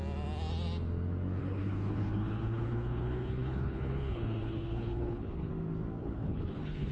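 Pit bike engine running under throttle as the bike is ridden, its pitch rising and falling with a brief drop about halfway through.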